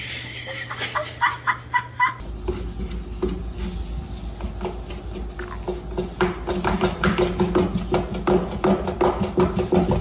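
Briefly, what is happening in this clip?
Domestic cat sounds.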